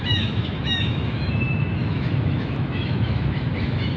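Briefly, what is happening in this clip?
Steady low outdoor background noise.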